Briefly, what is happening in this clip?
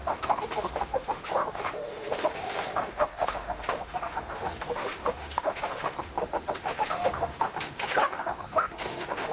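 Bangkok gamecocks and hens clucking continuously while they feed, over a dense patter of sharp clicks from beaks pecking feed in wooden troughs.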